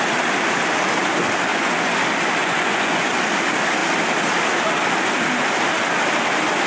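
Shallow creek water rushing steadily over rocks, an even hiss.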